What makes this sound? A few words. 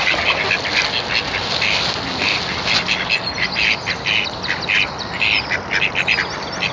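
duck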